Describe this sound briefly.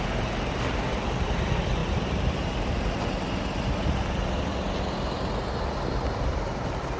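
An engine idling steadily: a low hum under an even rushing noise.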